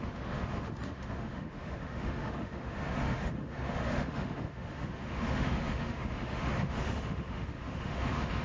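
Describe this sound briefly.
Steady, loud rumble and rush aboard a moving ship: engine noise and the churning wake, with wind gusting irregularly on the microphone.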